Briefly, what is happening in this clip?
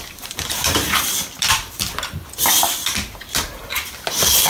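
A boxer dog moving about at close range on a parquet floor: irregular clicks and scuffs.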